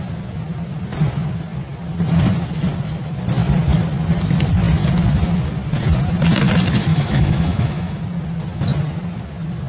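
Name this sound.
bird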